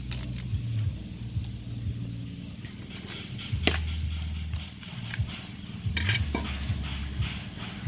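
Large knife chopping into the husk of a young green coconut: one sharp chop about four seconds in and a couple more just after six seconds, with lighter knocks between.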